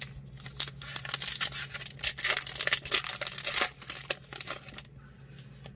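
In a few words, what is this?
card pack wrapper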